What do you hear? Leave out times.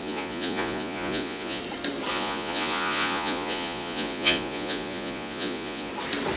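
Turkey burgers and meatballs sizzling in a skillet, with irregular clicks and scrapes of a utensil against the pans as the onions and peppers are stirred and the burgers are turned.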